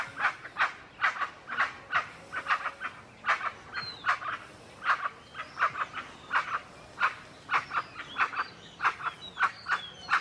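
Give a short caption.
A group of dusky-legged guans calling.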